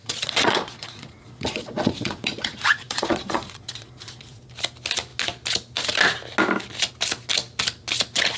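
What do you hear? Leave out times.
A deck of Romance Angels oracle cards being shuffled by hand.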